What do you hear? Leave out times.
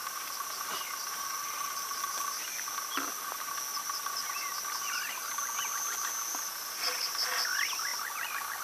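Dusk chorus of caatinga insects: steady, high-pitched cricket-like trilling at two pitches, with short pulsed chirps.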